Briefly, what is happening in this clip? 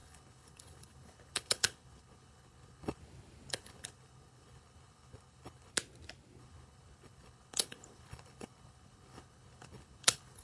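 A few sharp plastic clicks and taps from a small plastic tube of slime being opened and handled.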